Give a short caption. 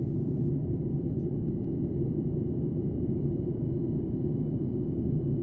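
Steady low rush of cabin noise inside an airliner in flight, the engines and airflow heard through the cabin, with a faint steady high tone above it.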